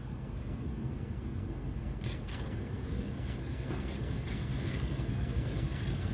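A steady low machine hum. From about two seconds in, a sputtering hiss as flush solvent and compressed air blow out of the Pajero's air-conditioning line into a plastic catch bag, flushing out the dirt left by the seized compressor.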